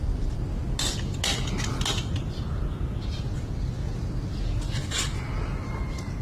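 A metal spoon clinking and scraping against a metal bowl of food as it scoops: three sharp clinks a second or two in, the middle one loudest, then a softer scrape about four and a half seconds in.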